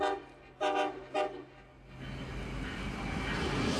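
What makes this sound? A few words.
freight train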